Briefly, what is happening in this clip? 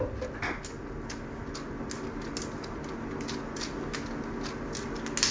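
A steady mechanical hum, like a fan or air conditioner, with irregular sharp clicks and taps scattered through it.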